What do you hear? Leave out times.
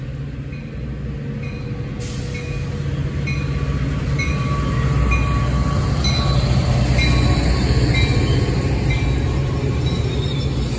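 Diesel-hauled commuter train passing.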